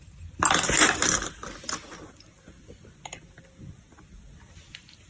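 Handling noise: a short crunchy rustle full of small clicks, starting about half a second in and lasting about a second and a half, then a few faint ticks.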